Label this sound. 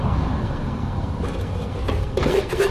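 wooden box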